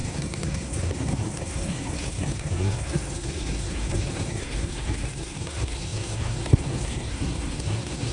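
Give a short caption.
MIG welding arc from a Jasic MIG 500 (N388) welder laying a straight bead on steel plate: a steady crackling hiss.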